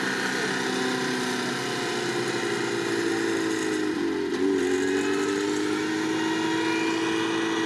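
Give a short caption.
VAZ-2101 Zhiguli engine held at high revs while the car struggles in deep sand.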